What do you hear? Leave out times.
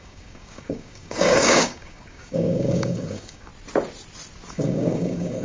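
Cat giving low, drawn-out growling yowls.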